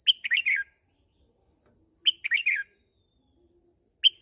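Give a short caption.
Red-whiskered bulbul singing.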